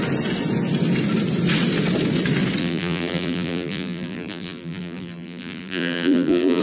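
Debris and rubble pattering down like rain after an explosive blast, fading away over about six seconds. Near the end a man's heavy, strained breathing comes in.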